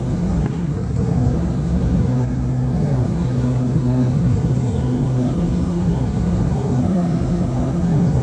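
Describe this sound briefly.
Cessna 172's piston engine and propeller droning steadily in flight, heard inside the cabin.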